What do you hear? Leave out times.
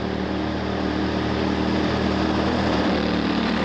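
A boat's motor running steadily under way.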